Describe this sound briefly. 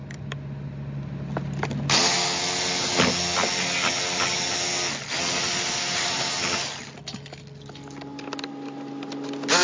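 Ryobi 18V cordless jigsaw cutting a round hole through a sheet-metal roof skin. The saw runs in three bursts.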